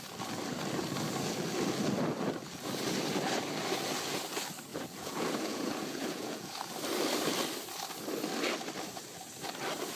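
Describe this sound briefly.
Wind rushing over a phone's microphone while skiing downhill, mixed with skis sliding and scraping over packed snow.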